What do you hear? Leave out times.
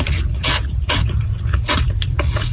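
Close-up chewing and mouth sounds, with short clicks of a plastic spoon in a foam cup, over a low steady hum.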